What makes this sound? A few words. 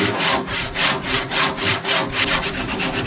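handsaw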